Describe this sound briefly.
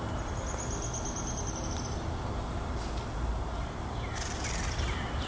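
Pileated woodpecker chiseling at a tree cavity, in several short bouts of quick, evenly spaced knocks. A steady low hum runs underneath.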